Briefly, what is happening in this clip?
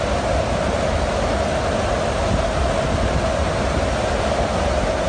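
Steady, loud wind and engine noise inside a transport aircraft in flight with its rear cargo ramp open, with a constant drone running through it.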